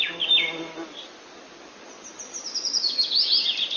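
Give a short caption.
Small songbirds chirping in repeated phrases of quick, sliding high notes, with a thin, steady high trill held between the phrases.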